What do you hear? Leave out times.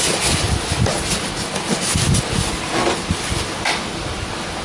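Polystyrene foam packing and cardboard being handled: scraping and rubbing as the foam pieces are worked loose from a TV's box, with a few sharp knocks.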